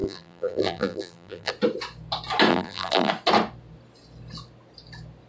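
Hands mixing and kneading a ground-meat meatloaf mixture in a bowl: an irregular run of short squishing sounds that dies away after about four seconds.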